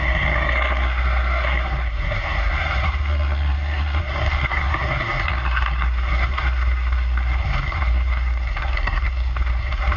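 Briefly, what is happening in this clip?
31 hp Mudbuddy Hyperdrive mud motor running steadily at cruising speed on an aluminium boat, with water spraying off the hull.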